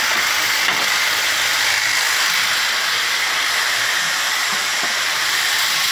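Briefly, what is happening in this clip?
A power ratchet running in four bursts.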